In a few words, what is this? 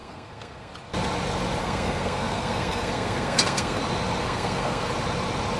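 engine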